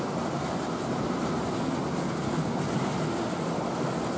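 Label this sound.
freight train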